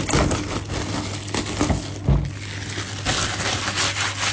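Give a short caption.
Clear plastic shrink wrap being torn and peeled off a cardboard trading-card box, crinkling and crackling.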